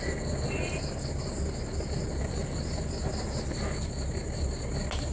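Night-time insect chorus: crickets trilling steadily at two high pitches over a low background rumble, with a single sharp click about four and a half seconds in.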